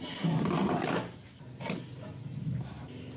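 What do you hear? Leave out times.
A steel rule and metal square being set against a wooden block for marking out, with a marking pen drawing along the metal edge.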